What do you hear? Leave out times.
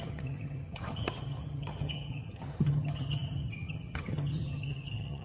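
Badminton rally in a sports hall.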